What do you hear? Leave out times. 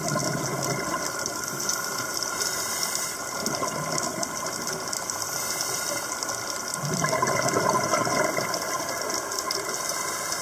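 Underwater sound of a scuba diver breathing through a regulator.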